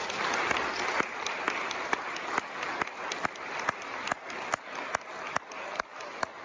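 Audience applauding, breaking out suddenly, with one nearby clapper standing out in a steady beat of about two loud claps a second.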